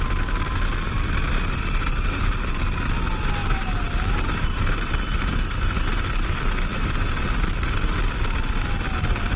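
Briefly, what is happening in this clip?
Fire engine driving, with wind buffeting the outside-mounted microphone and a steady road and engine rumble.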